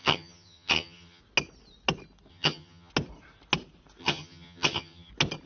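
Steady chopping blows into a beef carcass's backbone, a little under two a second, splitting it down through the vertebrae.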